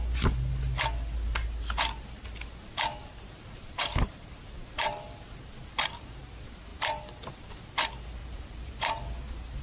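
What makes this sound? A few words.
clock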